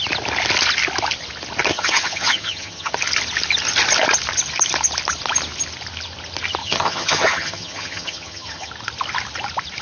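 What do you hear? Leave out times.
Hands groping and sloshing through mud and shallow muddy water, making irregular splashes in bursts of varying loudness.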